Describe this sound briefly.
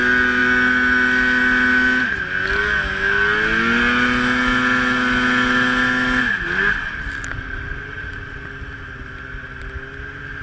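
Arctic Cat snowmobile engine running at low revs.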